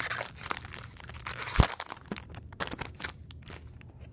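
Foil wrapper of a 1999 Donruss football card pack being pulled open and crumpled by hand: dense crackling for about two seconds, then a few scattered crinkles before it stops.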